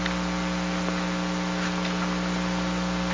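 Steady electrical mains hum under quiet room tone, with one faint click near the end.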